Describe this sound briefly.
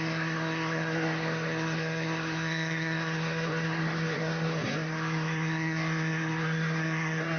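Juiceman centrifugal juicer motor running with a steady hum as kale is pushed down the feed chute and shredded.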